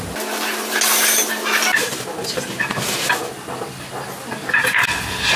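Wooden table legs knocking against one another as they are handled: a few sharp clacks spaced a second or so apart, with rustling between.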